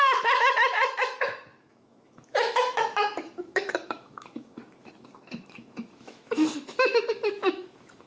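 A man laughing hard in bursts: a long, high laugh at the start, then shorter bursts of laughter about two and a half and six and a half seconds in, with a few faint clicks between them.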